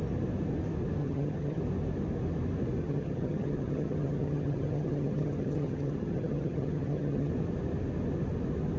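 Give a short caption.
Steady cabin noise inside an Airbus A320 climbing after take-off: a loud, even rumble of jet engines and airflow, with a faint high hum above it.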